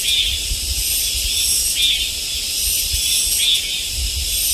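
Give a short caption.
Dense chorus of summer insects, a steady high shrill with a fast pulsing texture layered at several pitches.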